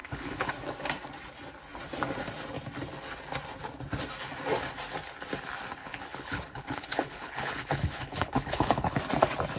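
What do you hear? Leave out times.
Cork fabric and waterproof canvas rustling and creasing as a bag is worked right side out by hand, with irregular small taps and clicks.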